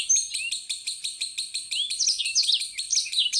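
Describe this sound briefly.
Songbirds singing in a dense, fast run of short, high chirps and twitters, over a thin, steady high tone.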